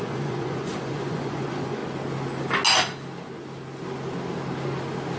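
A glass bowl clinks sharply once, about two and a half seconds in, with a short ring, as it is set down on another glass bowl. Faint knocks of a spatula in a glass mixing bowl and a steady low hum sit beneath it.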